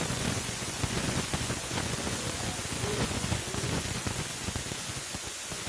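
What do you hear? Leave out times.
Onion-ginger masala (tadka) sizzling in hot oil in the pan: a loud, steady frying hiss with fine crackle, starting and cutting off abruptly.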